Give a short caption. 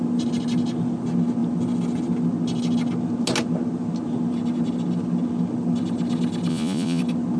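Felt-tip markers scribbling on paper in short, repeated strokes, over a steady low hum.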